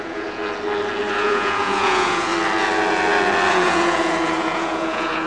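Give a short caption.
Brabham-Honda BT18 Formula 2 car's four-cylinder Honda engine accelerating hard.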